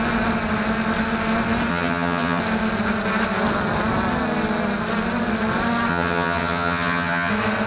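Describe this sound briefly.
FreeX Skyview quadcopter's electric motors and propellers whirring steadily in flight, picked up by the camera riding on board. Several tones waver up and down in pitch as the motor speeds shift.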